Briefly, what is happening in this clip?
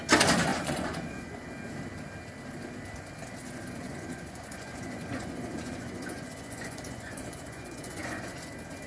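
Small narrow-gauge diesel locomotives running with a steady low rumble as a train of wagons pulls away.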